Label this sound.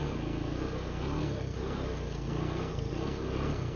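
ATV engine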